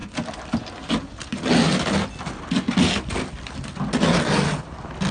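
Plastic ice scraper scraping snow and ice off a car windshield: a few rough scraping strokes with small knocks between them.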